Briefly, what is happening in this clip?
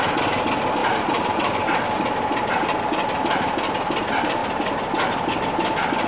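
Class 26 diesel locomotive engine running, a steady whine over its beat.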